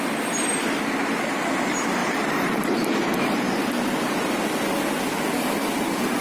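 Steady traffic noise from vehicles in the street, with a short knock about two and a half seconds in.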